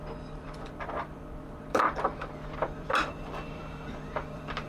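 Multimeter test leads and crocodile clips being handled and clipped onto a small battery circuit: small clicks and knocks, with two louder sharp clicks about two and three seconds in.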